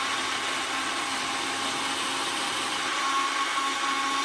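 Countertop blender running steadily, its motor whirring as it blends a yogurt, berry and ice shake.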